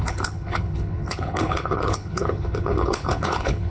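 Sharp clicks and taps with bursts of rustling: a plastic soup container and spoon being handled at the table.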